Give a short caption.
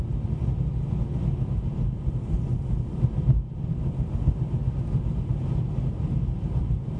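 Car driving along a city street: a steady low rumble of tyre, road and engine noise.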